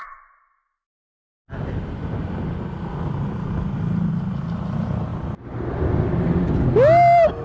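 A short swoosh, then about a second and a half of silence, then motor scooter riding noise picked up by a camera on the bike: steady engine, wind and road rumble with passing traffic. About seven seconds in, a loud short shout rises and falls over it.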